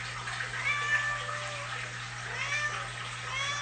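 Three short pitched animal calls that rise and fall in pitch, about a second in, near three seconds and near the end, over a steady low hum.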